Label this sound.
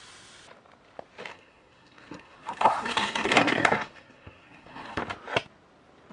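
baking tray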